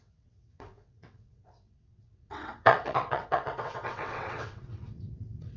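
Light plastic lottery ball dropped into a large plastic water-jug lottery machine, clattering and bouncing inside it for about two seconds, with a few faint handling clicks before it.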